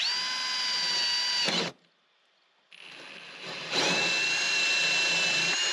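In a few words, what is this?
drill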